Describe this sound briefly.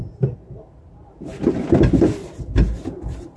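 Scattered clicks, knocks and short rustling bursts of handling in a small seaplane's cockpit, with the engine stopped.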